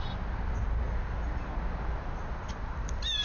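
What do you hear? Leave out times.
Blue jay giving three short, harsh calls.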